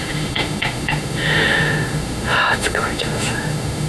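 Close-up mouth sounds while lipstick is applied to the lips: three sharp lip smacks in the first second, then a soft breathy exhale, another short breath and a few softer smacks.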